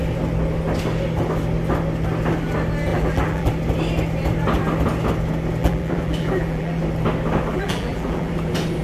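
Steady low machinery hum and rumble in a bakery kitchen, with scattered soft taps and pats as fingertips press grooves into sesame-topped nan dough.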